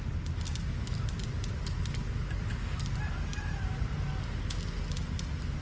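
Water spinach being pulled up by hand: irregular crackling and snapping of stems and roots tearing out of the soil, over a steady low rumble of wind on the microphone.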